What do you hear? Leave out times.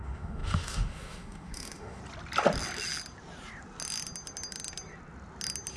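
Spinning reel being worked in short spells, its gears whirring and clicking.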